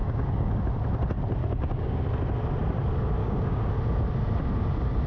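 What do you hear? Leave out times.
Steady wind rumble on the microphone and road noise from a motorcycle riding along at speed.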